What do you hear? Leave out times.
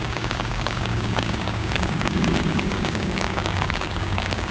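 Steady patter of rain falling on a surface.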